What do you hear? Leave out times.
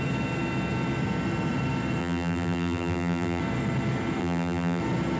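Helicopter engines and rotor heard from inside the cabin during takeoff and climb: a loud, unbroken drone with a steady high whine on top.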